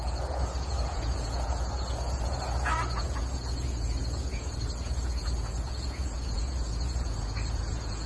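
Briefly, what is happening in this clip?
Backyard chickens clucking over a steady chorus of crickets.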